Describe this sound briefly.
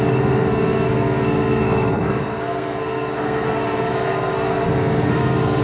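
Alexander Dennis Enviro 200 single-deck bus heard from inside the passenger cabin, its diesel engine and transmission running hard at speed with a steady whine of several held tones over a heavy rumble.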